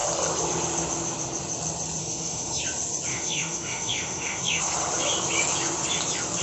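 Hot oil sizzling and crackling steadily as banana fritter (gulgule) batter balls deep-fry.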